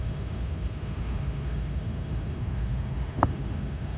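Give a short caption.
Dusk outdoor ambience: a steady, high-pitched insect chorus with scattered faint bird calls over a low background rumble.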